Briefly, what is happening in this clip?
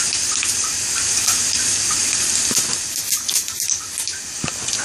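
Mustard seeds and urad dal sizzling in hot oil in a small steel pan for a tempering, with scattered sharp pops as the seeds crackle.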